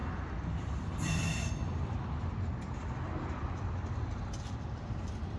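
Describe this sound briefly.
Double-stack intermodal freight cars rolling past: a steady low rumble of steel wheels on the rails.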